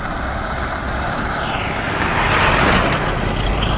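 A motorcycle approaching on a dirt road, its engine and tyre noise growing louder over the second half, with light wind on the microphone.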